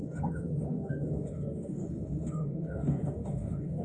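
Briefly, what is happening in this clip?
Steady low rumble of a passenger train running on the rails, heard from inside the coach.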